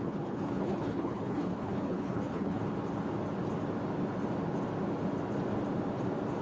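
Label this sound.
car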